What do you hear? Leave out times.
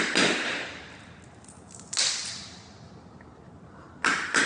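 Claw hammer striking a flat-blade tool, driving it through the tongue and groove between hardwood floor boards to free a damaged board. Four quick sharp taps, one more a moment later, a pause.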